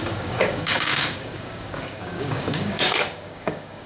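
Xiangqi pieces clacking down on a wooden board and against each other as moves and a capture are made: a quick cluster of sharp clicks about a second in, and another sharp click about three seconds in.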